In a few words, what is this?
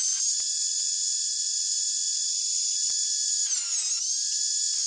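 thickness planer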